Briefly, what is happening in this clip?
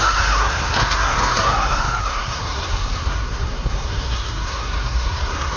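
Radio-controlled cars running laps on an asphalt track: faint high whines rising and falling as they speed up and slow.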